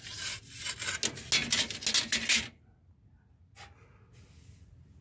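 Long chrome trim moldings clinking and rattling against one another as they are handled and shifted about. The clatter stops after about two and a half seconds, and a single click follows about a second later.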